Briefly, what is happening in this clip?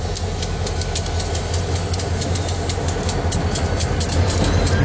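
Norfolk Southern EMD GP38-2 and GP40-2 diesel locomotives approach and pass at the head of a freight train. Their engine drone grows steadily louder over a fast, even clicking.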